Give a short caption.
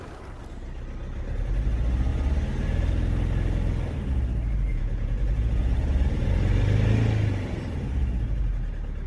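Chevrolet Nubira's 2.0 Z20S four-cylinder turbodiesel running and being revved up and let back down to idle several times.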